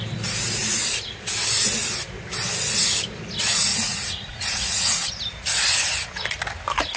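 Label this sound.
spray can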